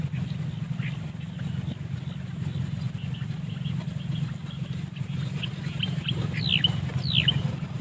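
Birds calling with scattered short high chirps, then two clear falling whistled calls near the end, over a steady low hum.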